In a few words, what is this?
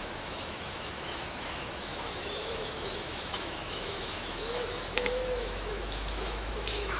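pigeon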